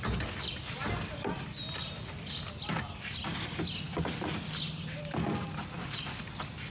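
Scattered knocks and scrapes of a long-handled brush scrubbing a soapy car body, with a sharp knock about five seconds in, over a steady low hum.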